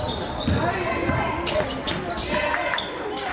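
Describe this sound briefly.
Indoor basketball game: the ball bouncing on the hardwood court under the continual shouts and chatter of players and spectators, echoing in a large sports hall.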